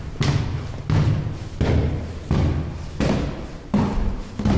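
Footsteps climbing stairs at an even walking pace, each step a sharp, distinct strike, a little faster than one a second.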